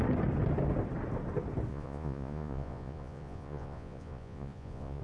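A loud, low rumble that starts suddenly just after the beginning and slowly fades over a steady hiss, swelling again near the end, like thunder over rain.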